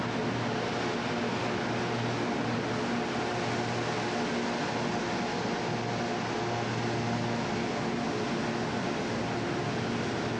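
Class 92 electric locomotive crawling past at low speed, its traction cooling fans giving a loud, steady roar with a low hum underneath.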